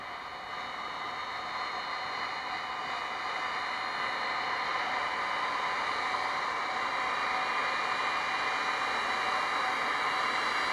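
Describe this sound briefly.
Antonov An-124's four Progress D-18T turbofans whining at taxi power as the freighter rolls toward and past, a steady high whine over a rushing noise.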